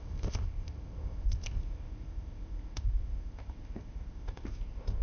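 Computer mouse and keyboard clicks, each with a dull thump: about eight separate clicks spread unevenly over a few seconds.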